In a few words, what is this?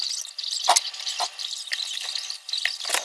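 handling noise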